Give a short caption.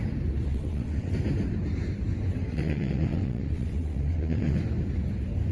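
Double-stack container well cars of a freight train rolling past: steel wheels on rail making a steady rumble.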